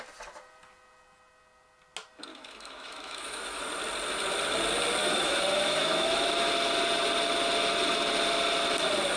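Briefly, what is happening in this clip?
Wood lathe spinning an off-centre workpiece: a few knocks early on.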